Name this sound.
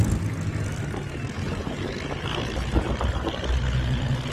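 propeller aircraft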